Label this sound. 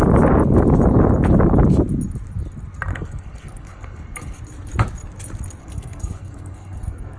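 tennis racket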